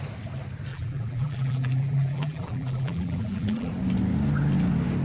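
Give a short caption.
Insects chirping as a steady background.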